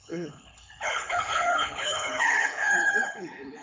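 A rooster crowing once: a single long call of about two seconds, starting about a second in.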